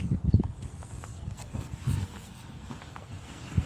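Low, irregular thumps and rustling from a tablet being handled and moved against clothing, in a cluster in the first second and then a few scattered knocks.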